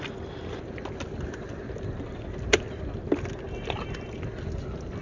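Steady hum of a distant motor, with two sharp clicks a little past halfway.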